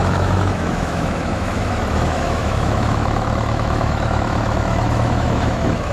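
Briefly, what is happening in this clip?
Diesel tractor engine running steadily at low revs as it pulls a trailer heavily loaded with sugarcane.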